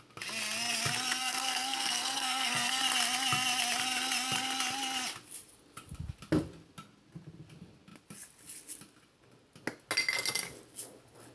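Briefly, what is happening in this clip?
Electric pepper mill grinding peppercorns.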